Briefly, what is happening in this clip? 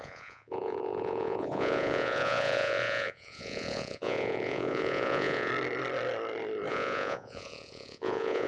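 German Shorthaired Pointer growling loudly in long, drawn-out rumbles. There are four stretches of growling, split by three short pauses for breath. It is a growl the dog makes while being cuddled, which the owner says is not aggression.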